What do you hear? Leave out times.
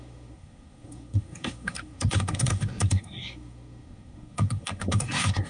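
Typing on a computer keyboard.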